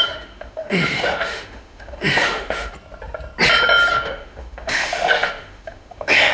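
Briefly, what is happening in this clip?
A man straining through repetitions of a heavy shoulder lift.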